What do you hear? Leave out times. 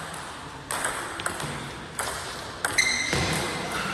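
Table tennis ball clicking back and forth off bats and table in fast rallies, with irregularly spaced sharp hits.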